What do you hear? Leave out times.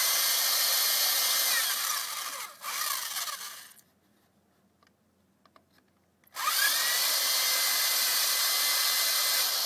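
Corded electric drill boring holes through a plywood saw handle: a brief blip.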